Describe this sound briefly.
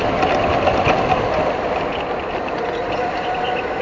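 Electric go-kart running at race pace, its motor whine sagging and rising in pitch as speed changes, over a rough rumble from the kart.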